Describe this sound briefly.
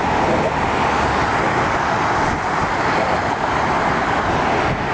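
Steady expressway traffic: a continuous wash of tyre and engine noise from cars and trucks passing on the highway ramps, with brief small lulls.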